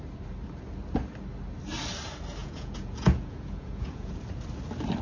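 Brown packing paper rustling and crinkling as it is handled and pulled out of a cardboard box, in a few short bursts, with a couple of sharp knocks about one and three seconds in.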